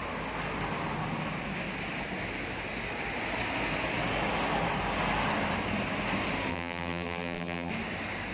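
Rushing hiss of tyres on a wet, slushy road. It swells gradually to its loudest about halfway through as a vehicle passes, then fades near the end.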